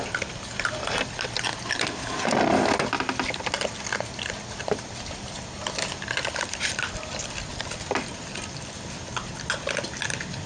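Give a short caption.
Several young raccoons eating dry kibble and crackers, with scattered small clicks and crunches of chewing throughout.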